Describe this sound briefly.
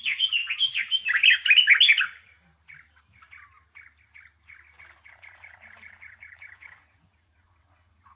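Small songbird singing.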